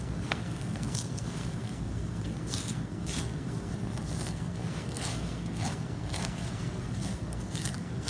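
Butcher's knife slicing through the fat and membrane of a Japanese Black wagyu outside plate, a run of short cutting strokes about one or two a second, over a steady low hum.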